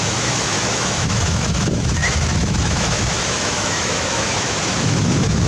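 Heavy rain pouring in a strong, gusting wind, with gusts buffeting the microphone in low rumbles that are strongest near the end.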